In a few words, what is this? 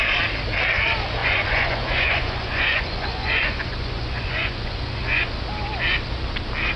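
geese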